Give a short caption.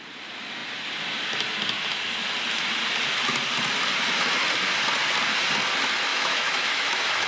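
OO gauge model High Speed Train running past on the layout's track, a steady rushing rumble of wheels and motor.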